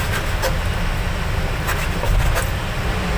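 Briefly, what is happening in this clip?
Kitchen knife cutting raw yellowfin tuna into cubes on a cutting board: scattered, irregular sharp taps as the blade meets the board, over a steady low hum.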